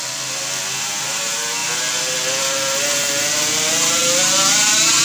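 Kubota RD 85 DI single-cylinder diesel engine revving up, its pitch and loudness rising steadily.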